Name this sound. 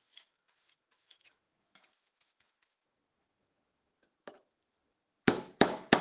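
rotary tool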